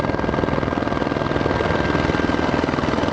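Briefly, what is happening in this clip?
Aérospatiale AS355F2 Écureuil 2 twin-turbine helicopter coming in on approach to land. The beat of its main rotor and its turbine noise grow steadily louder as it nears.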